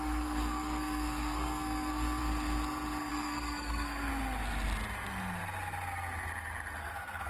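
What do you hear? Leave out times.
Small electric drone motors whining steadily with propeller wash.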